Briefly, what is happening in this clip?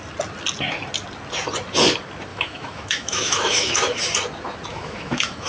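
Close-up mouth sounds of a person eating rice and chicken by hand: chewing and lip smacking with many small clicks and crunches, and a few louder noisy bursts scattered through.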